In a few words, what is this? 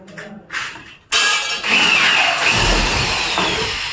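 power tool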